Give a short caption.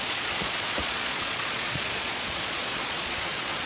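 Steady rushing of a 22 m branching waterfall, an even hiss with no change in level.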